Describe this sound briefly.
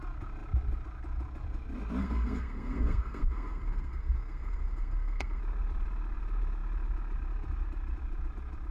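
Dirt bike engine running at low speed down a slippery trail, rising and falling in pitch a few times as it is throttled, over a heavy low rumble on the microphone.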